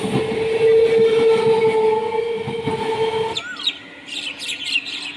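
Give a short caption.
Electric multiple-unit local train passing close along the platform at speed, its wheels clattering rapidly over the rail joints, with a steady tone over the clatter.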